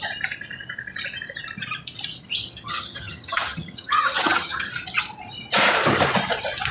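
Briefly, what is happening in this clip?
House crows pecking at food in a plastic bowl and on concrete: many quick, irregular taps and clicks, with bird chirps mixed in.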